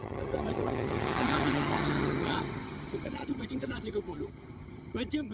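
A motor vehicle passing on the road, its engine and tyre noise swelling to a peak about one and a half seconds in and then fading.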